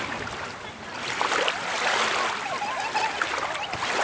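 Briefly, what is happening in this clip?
Busy beach ambience: surf washing onto the shore in uneven surges, under the overlapping chatter of a crowd of bathers.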